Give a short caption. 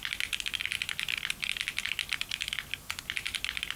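Fast, continuous typing on a plateless Geonworks W1-AT mechanical keyboard with lubed SP-Star Meteor White linear switches and GMK Camping keycaps.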